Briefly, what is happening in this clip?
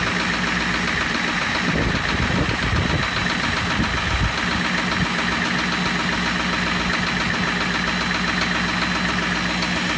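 Ford 7.3-litre diesel engine idling steadily, still cold from a hard start on weak batteries.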